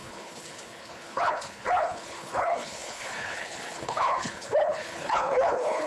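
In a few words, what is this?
dog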